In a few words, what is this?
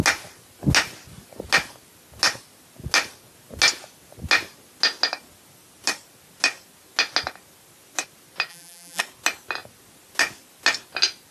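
hammer on anvil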